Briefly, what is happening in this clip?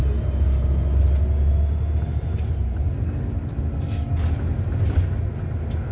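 Volvo B7TL double-decker bus with a 7.3-litre Volvo D7C diesel engine, heard from inside the upper deck while under way.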